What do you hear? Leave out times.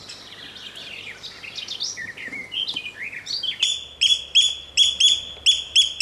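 Several songbirds singing and chirping at once.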